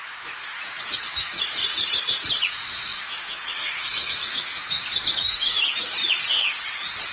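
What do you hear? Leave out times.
Small birds chirping continuously, many short high chirps in quick runs, over a steady hiss.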